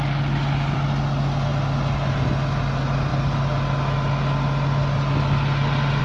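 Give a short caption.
Tractor engine and the PTO-driven rice thresher it powers, running steadily under load as the thresher strips grain from the rice straw and blows the straw out onto a pile. A continuous, even drone with a strong low hum.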